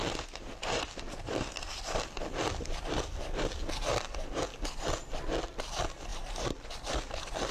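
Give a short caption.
Powdery white ice being bitten and chewed close to the microphone: loud, dense crunching and crackling that keeps going with no pauses.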